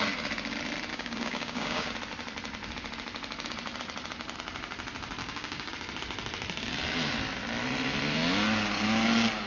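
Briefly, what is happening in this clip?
A 1992 Kawasaki KX250 two-stroke motocross bike revs hard as it passes close, with the pitch rising and falling. It fades to a distant drone as it rides off.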